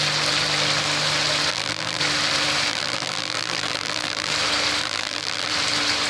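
Masala paste of ginger-chilli, turmeric and tomato purée sizzling steadily in hot oil in a frying pan, cumin powder just sprinkled on top: the spice base being fried down. A faint steady hum runs underneath.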